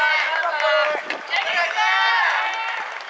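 People shouting and calling out, with several drawn-out calls that rise and fall in pitch.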